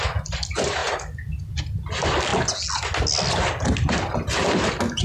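Water splashing and sloshing in irregular bursts as a fishing longline is hauled in by hand over a boat's bow, with a steady low rumble underneath.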